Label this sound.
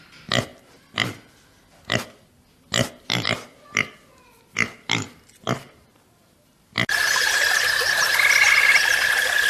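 pig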